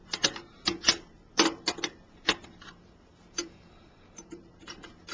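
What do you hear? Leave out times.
Irregular sharp metallic clicks and taps of an open-end wrench on a brass nut, loosening the temperature-gauge fitting of an autoclave sterilizer.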